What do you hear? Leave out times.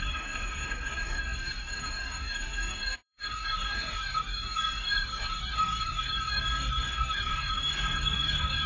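Freight train of hopper wagons rolling away.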